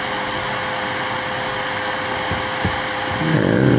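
Steady background hum and hiss with a faint constant tone and no distinct events. A voice starts to murmur near the end.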